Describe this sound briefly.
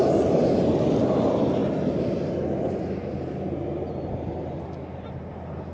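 Road traffic passing.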